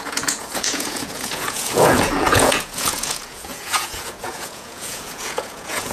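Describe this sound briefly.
Unboxing a keyboard: shrink-wrap plastic being cut with a knife, torn and crinkled, and the cardboard box scraped, knocked and opened by hand. The sounds come as irregular rustles and clicks, with a few louder crinkling bursts.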